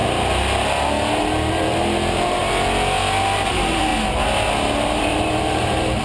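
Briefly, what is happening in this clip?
1974 AMC Javelin AMX race car's V8 engine, heard from inside the stripped cockpit, run hard around a road course. It is loud throughout, with the engine pitch climbing and dropping back again and again as the car accelerates, shifts and brakes.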